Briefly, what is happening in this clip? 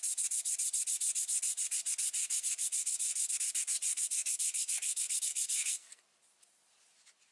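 400-grit wet sandpaper rubbed by hand over a primed alloy wheel: quick, even back-and-forth sanding strokes. They stop.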